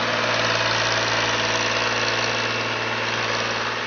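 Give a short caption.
Powertrac 434 DS tractor's three-cylinder diesel engine working hard under load as it pulls a heavily loaded double-axle sand trailer up out of a soft sand pit.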